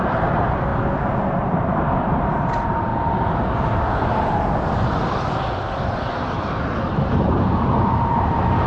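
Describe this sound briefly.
Steady road traffic.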